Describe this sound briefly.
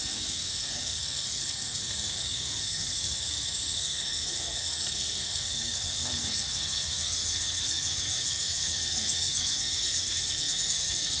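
Steady, high-pitched chorus of insects with no break.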